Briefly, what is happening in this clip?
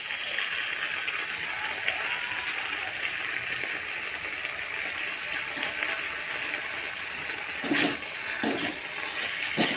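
Penne frying in an iron kadai with a steady sizzle.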